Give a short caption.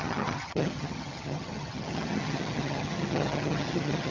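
Sea waves washing onto a rocky shore, with wind rumbling on the microphone.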